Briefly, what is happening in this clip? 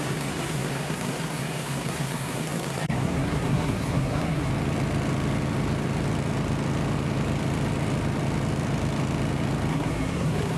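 Gold dredge's engine running steadily with a fast, even low beat.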